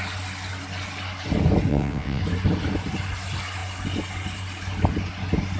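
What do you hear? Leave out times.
Borewell drilling rig running steadily, with its engine and air compressor humming while compressed air blows water and slurry up out of the borehole in a continuous rushing hiss with irregular gushing surges.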